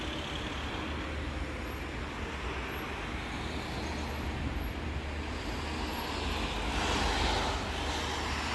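Steady low engine rumble under a hiss of outdoor traffic noise, swelling louder about seven seconds in.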